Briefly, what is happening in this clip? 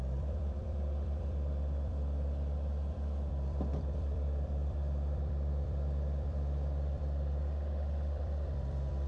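Bobcat 753 skid steer's diesel engine running steadily at raised throttle while the machine drives and turns, its loudness stepping up just as it begins.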